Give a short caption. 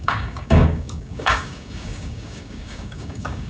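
Dog Brick plastic puzzle feeder being nosed and pawed by a puppy: hard plastic sliders and bone-shaped lids clicking and clattering against the board.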